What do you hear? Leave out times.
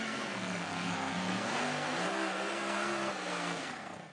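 Mini modified pulling tractor's engine running hard at high revs as it drags the weight-transfer sled, its pitch rising and falling as it pulls.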